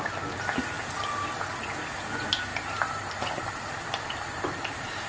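Kachoris frying in hot oil on their second fry to golden brown: a faint, steady bubbling hiss with scattered small pops and crackles.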